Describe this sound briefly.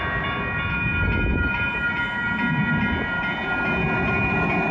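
TriMet MAX light-rail train running with a steady high electric whine, with a few short knocks.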